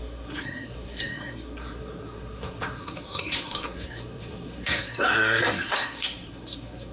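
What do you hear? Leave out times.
Spoon and fork clinking and scraping on a plate while eating, in scattered irregular taps.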